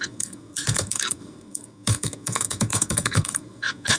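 Typing on a computer keyboard: a few scattered keystrokes, then a quick run of keys about two seconds in as a search phrase is typed.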